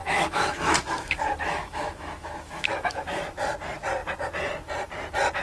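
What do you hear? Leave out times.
A large long-haired dog panting hard in quick breathy strokes, right up at the microphone.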